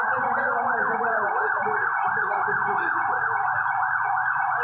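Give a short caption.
Several emergency vehicle sirens sounding at once, overlapping in a fast rising-and-falling warble that goes on without a break.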